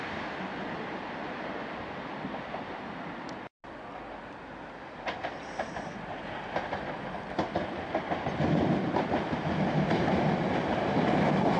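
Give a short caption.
Passing trains.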